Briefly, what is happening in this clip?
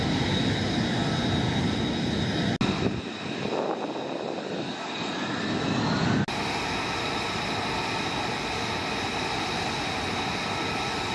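F-35B fighter jets' F135 turbofan engines running on the ground: a steady high-pitched whine over a broad jet rush.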